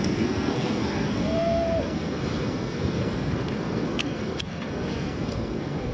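Wind buffeting the microphone over the steady wash of ocean surf, with a few sharp clicks in the second half.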